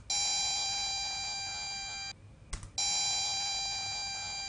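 An audio sample pitch-shifted up 41 semitones with Audacity's Change Pitch effect, played back twice: a bright, bitey, high tone of many stacked overtones that starts sharply, fades slowly over about two seconds and cuts off, with a faint click just before each playback.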